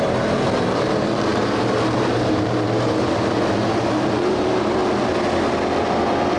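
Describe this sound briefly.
A pack of street stock dirt-track race cars running at racing speed, their engines rising and falling in pitch as the cars go through the turns.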